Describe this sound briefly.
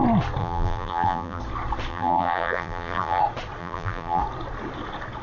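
Seawater splashing, sloshing and gurgling close against a waterproof action camera as a surfer paddles a surfboard through small waves, with uneven splashes from the arm strokes.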